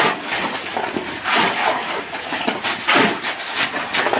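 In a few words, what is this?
shovel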